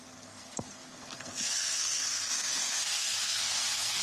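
Boneless rib of beef sizzling as it is seared in hot oil in a frying pan. The steady sizzle starts suddenly about one and a half seconds in, after a single light tick.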